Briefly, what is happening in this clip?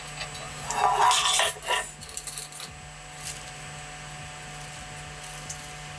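Metal barbecue parts clinking, rattling and scraping as the legs are handled and fitted into the bowl during assembly.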